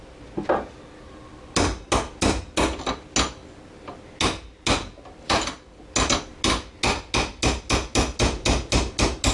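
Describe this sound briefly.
Hammer striking a steel pin punch to drive a small roll pin in a snowmobile secondary clutch plate: metal on metal. A couple of light taps.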